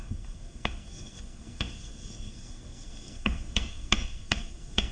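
Chalk tapping and scratching on a blackboard as Arabic letters are written: a run of sharp, uneven taps, most of them packed close together in the second half, with faint scraping between them.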